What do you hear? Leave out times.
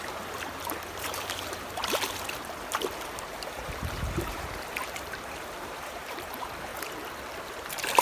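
Shallow river water running over stones, with now and then a short sharp sound.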